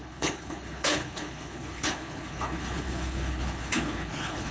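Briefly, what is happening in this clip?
About five sharp knocks and clanks at uneven intervals.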